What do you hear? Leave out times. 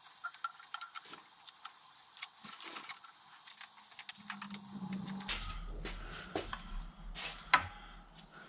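Small metal parts clicking and clinking as a drill press's V-belt tensioning mechanism is handled and refitted by hand, with many light irregular ticks.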